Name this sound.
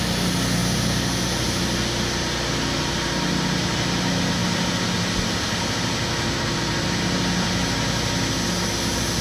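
machinery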